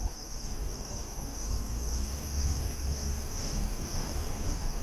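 Insects chirring in a steady, high, unbroken drone with a slight pulsing, over a low rumble.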